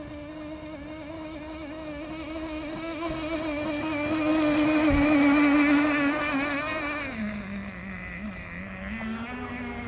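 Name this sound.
nitro engine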